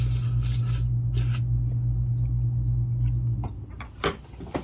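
A man sipping soup off a spoon, then the metal spoon clicking against the ceramic soup bowl a few times, loudest just after four seconds in. A steady low hum cuts off just before the clicks.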